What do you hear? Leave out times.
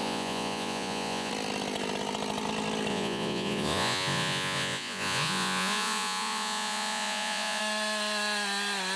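Gasoline chainsaw revving and running at full throttle as it cuts into a large tree trunk, its pitch sagging under load.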